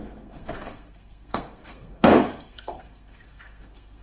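A sudden loud bang about two seconds in, with a short ring in the room: a balloon bursting while a puppy plays with it. Softer knocks and bumps of the balloons come before it.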